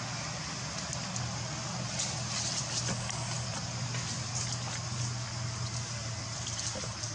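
A motor running steadily with a low, even hum, with faint short high-pitched chirps scattered over it.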